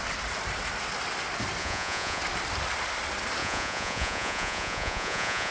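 Steady splashing of several small fountain jets spouting up and falling back into a garden pond, with wind buffeting the microphone as a low, uneven rumble.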